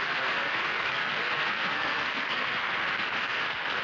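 Studio audience applauding steadily after the mystery guest is correctly identified.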